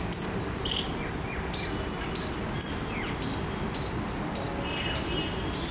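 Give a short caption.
Outdoor ambience under trees: short high bird chirps come now and then at irregular moments, a few of them louder, over a faint regular high ticking and a steady low background rumble.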